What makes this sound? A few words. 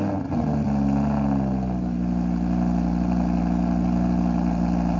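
car engine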